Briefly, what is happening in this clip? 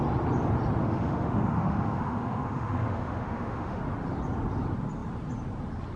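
Outdoor background.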